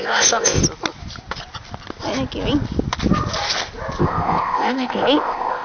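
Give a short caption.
Dogs barking and yelping now and then, among people's voices.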